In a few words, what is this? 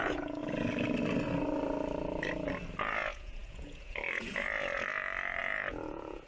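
sea lion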